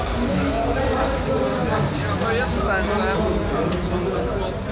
Congress Center, Katowice, Poland - (100 BI) IEM Masters
Binaural recording of a walk through a Katowice Congress center during an IEM Masters event.
Recorded with Soundman OKM on Sony PCM D100
województwo śląskie, Polska, 5 March, ~14:00